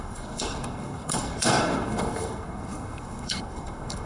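About five faint, scattered clicks and taps of a hand tool with a T30 Torx socket and loose metal parts as the battery bracket fasteners are taken out; the loudest comes a little under one and a half seconds in.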